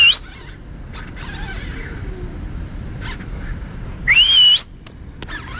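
A man whistling loudly twice, about four seconds apart, each a short whistle that rises, wavers and then sweeps up higher at the end, with a fainter third attempt near the end. It is a signal to his fishing buddy that he has a fish hooked.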